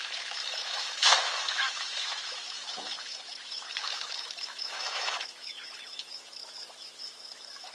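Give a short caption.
African elephant drinking at a waterhole.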